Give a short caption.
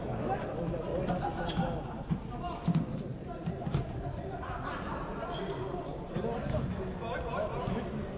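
A futsal ball being kicked and bouncing on a sports-hall floor: scattered thuds that echo through the large hall over steady chatter from players and spectators.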